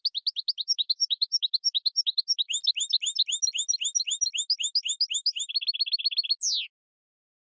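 A rapid, even series of high chirps, about eight a second. A second overlapping series joins about two and a half seconds in, the chirps quicken near the end, and the sound finishes with one falling sweep and stops abruptly.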